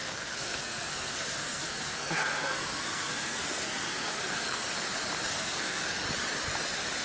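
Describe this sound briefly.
A steady, even hiss.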